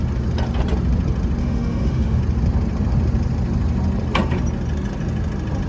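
Kubota KX161-3SZ midi excavator's diesel engine running steadily while the boom and arm are worked hydraulically. A few short clanks come through, the loudest nearly four and a half seconds in.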